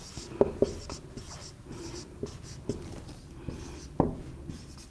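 Marker writing on a whiteboard: a series of short strokes and taps, the loudest about four seconds in.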